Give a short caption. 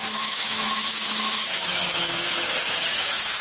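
High-speed electric power tool grinding or sanding wood: a steady hiss with a whining motor tone that shifts in pitch as it works.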